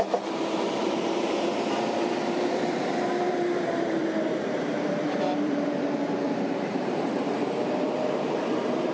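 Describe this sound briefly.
Fire trucks and other emergency vehicles passing in a procession with horns and sirens sounding over engine noise, in one loud continuous din.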